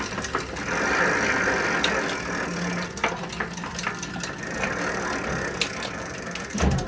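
Mountain bike drivetrain ticking and ratcheting as the newly fitted square-taper crankset is turned by hand, with a louder knock near the end.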